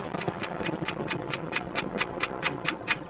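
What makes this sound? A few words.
ticking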